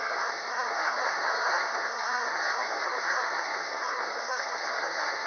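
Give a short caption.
Steady rush of water churned up in the wake of a motor yacht under way, with a faint low hum underneath.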